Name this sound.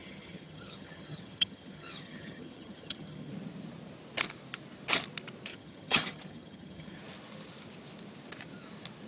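ferro rod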